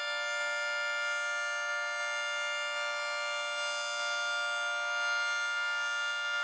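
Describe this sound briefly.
Federal Signal 3T22 omnidirectional three-tone outdoor warning siren sounding its steady alert signal: a loud, sustained chord that holds one pitch without rising or falling.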